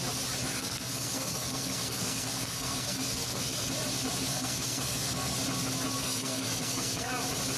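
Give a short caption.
A threshing machine driven by a steam traction engine runs with a steady hum.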